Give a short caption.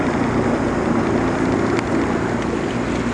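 Boat's outboard motor running steadily at low speed, a constant low drone with a hiss of wind and water over it.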